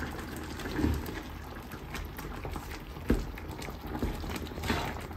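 Pot of chicken curry bubbling faintly as the sauce thickens at the boil, with a few soft clicks, the sharpest just past the middle.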